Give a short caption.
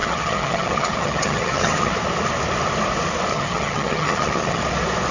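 Creek water running steadily through a culvert where a beaver dam is being cleared.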